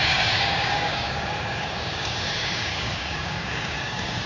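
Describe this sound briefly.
Airbus A320's twin jet engines running at low taxi thrust as the airliner taxis onto the runway. A continuous jet rush and whine that swells and fades as the aircraft turns.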